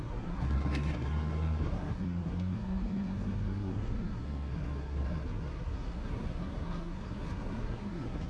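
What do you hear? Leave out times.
Steady road noise of a car driving on wet pavement in the rain, heard inside the cabin.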